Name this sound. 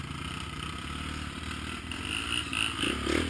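ATV engine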